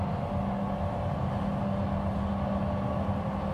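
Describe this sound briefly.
A Jabodebek LRT train running at speed on its elevated track, heard from inside the car: a steady rumble of wheels on rail with an electric motor hum.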